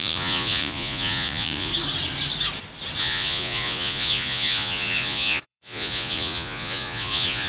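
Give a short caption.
Many small birds chirping, a dense, continuous chatter of short high calls, with three brief dropouts to silence.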